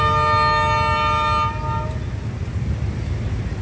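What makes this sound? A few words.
train horn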